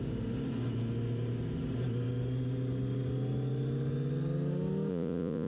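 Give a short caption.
Kawasaki ZX-7R's 750 cc inline-four engine heard from onboard at speed with wind rush.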